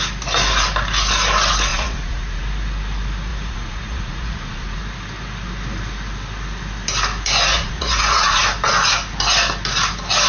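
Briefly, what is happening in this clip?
A metal spoon stirring and scraping in a non-stick kadai, in two spells of quick strokes with a quieter pause between. Under the strokes is a faint sizzle of bubbling fat in the pan.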